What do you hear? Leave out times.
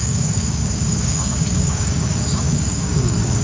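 Steady, high-pitched drone of a daytime insect chorus, with a low rumble beneath it.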